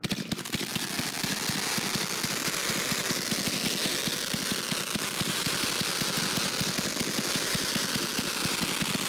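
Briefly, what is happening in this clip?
Consumer fireworks crackling: a few scattered pops.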